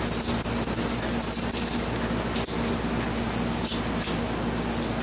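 Handheld metal garlic press being squeezed to crush a garlic clove, making a few sharp metallic clicks as the handles and hinge work.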